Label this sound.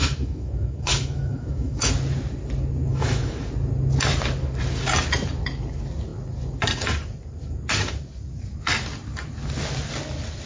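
hoe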